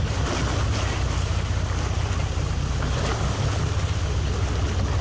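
Wind buffeting the microphone over a steady low rumble and sea noise aboard an offshore fishing boat.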